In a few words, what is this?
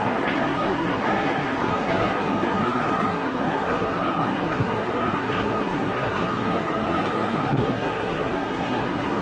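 machinery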